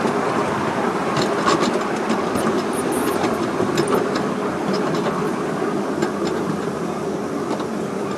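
A 5-inch gauge model steam locomotive running along a miniature railway track: a steady rumble with scattered sharp clicks from the wheels on the rails, easing off slightly toward the end.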